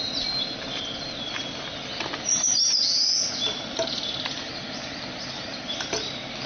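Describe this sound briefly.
Birds chirping now and then over a steady background.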